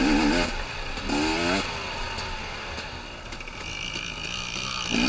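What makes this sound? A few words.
dirt bike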